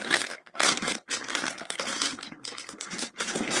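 Plastic squishy packaging crinkling in irregular bursts as it is handled.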